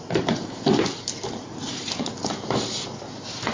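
Light plastic knocks and rubbing as a carbon filter cartridge is seated in its housing on an under-sink water purifier. The loudest knock comes about half a second in, with a few more near the end.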